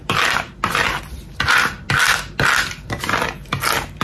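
A Cricut scraper tool rubbed in short strokes over transfer tape laid on cut vinyl, burnishing it so the vinyl sticks to the tape. The scraping comes about twice a second.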